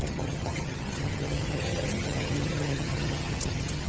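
Parathas cooking on a large flat iron griddle: a steady hiss of oil frying over a continuous low rumble, with a few light clicks of a metal ladle on the griddle.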